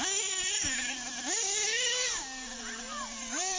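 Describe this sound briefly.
Modded Picco .28 P3 two-stroke nitro engine in an RC monster truck, revving up and down again and again under throttle as the truck is driven.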